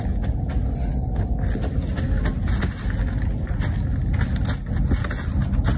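A saddled burro stepping across a ground tarp, the tarp rustling and crackling under her hooves, with many small clicks from her tack and lead rope.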